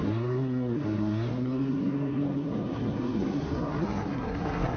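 Motorised watercraft engine running under way. Its pitch rises and dips in the first second or so, then holds steady, over a steady rush of wind and water.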